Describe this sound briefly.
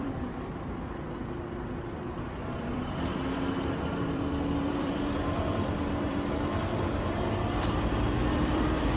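Scania K230UB city bus heard from inside the passenger cabin while under way.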